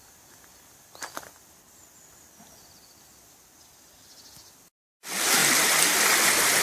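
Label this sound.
stream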